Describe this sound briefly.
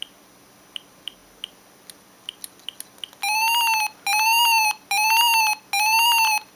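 A Siemens C65 mobile phone playing one of its stock ringtones.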